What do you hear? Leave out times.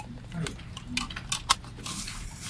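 Hands handling a CD and its cardboard and paper packaging: scattered light clicks and taps.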